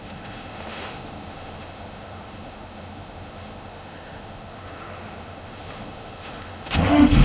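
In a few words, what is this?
truck engine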